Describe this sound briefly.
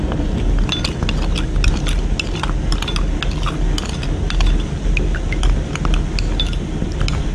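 Wooden spoon stirring sauce in a small glass bowl, clicking and scraping against the glass in quick, irregular taps.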